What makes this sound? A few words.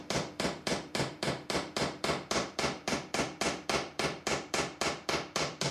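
hammer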